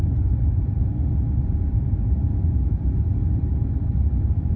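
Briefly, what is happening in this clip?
Cabin noise of an Airbus A350-941 in its climb after takeoff, heard from a window seat: a loud, steady rumble of its Rolls-Royce Trent XWB engines and the rushing air, with a steady thin whine above it.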